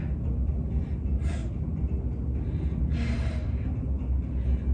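A woman breathing hard from the effort of single-leg glute bridges, with a few short, sharp exhales about a second and a half to two seconds apart, over a steady low hum.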